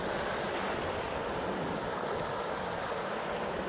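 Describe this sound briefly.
Small waves washing and breaking in the shallow surf, a steady rushing wash.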